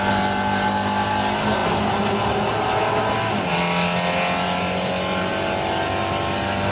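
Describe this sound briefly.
SEAT Leon Supercopa race car's turbocharged four-cylinder engine heard from inside the car under full acceleration.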